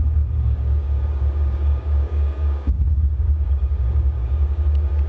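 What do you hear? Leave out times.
Deep, wavering rumble from piezo contact microphones on metal ceiling wires, amplified through the installation's speakers.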